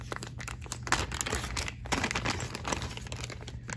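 Clear plastic bag crinkling and crackling in the hands as it is worked open and a cable is pulled out of it, a quick irregular run of crackles.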